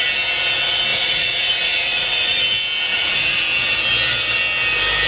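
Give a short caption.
Chop saw cutting through 1½-inch galvanized steel plumbing pipe, a loud steady grinding whine.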